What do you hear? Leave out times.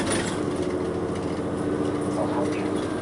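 Cabin sound of a New Flyer XN40 compressed-natural-gas city bus under way, heard from the rear seats.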